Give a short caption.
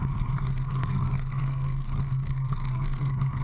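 Mountain bike rolling downhill on a gravel track.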